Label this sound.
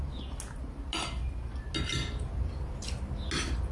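cutlery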